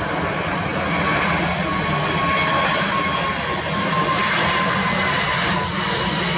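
Airbus A350's Rolls-Royce Trent XWB turbofans at takeoff climb power, passing low overhead with the landing gear retracting. Steady loud jet noise, a deep rumble with a faint high whine over it.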